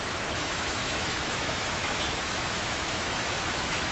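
Steady rain falling, heard as a faint, even hiss.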